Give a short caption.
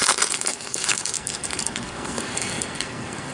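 Card pack wrapper being torn open and crinkled by hand.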